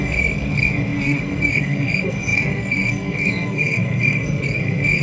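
A cricket chirping steadily, about two chirps a second, faint over a low background hum.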